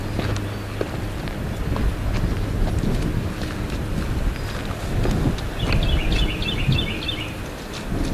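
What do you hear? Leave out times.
Wind rumbling on a windscreened microphone, with footsteps on gravel and scattered knocks and clunks as a wooden step stool is carried over and set down beside the truck.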